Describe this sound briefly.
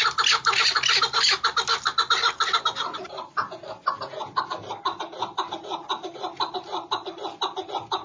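Caged chukar partridges calling in a rapid, rhythmic chatter of repeated notes.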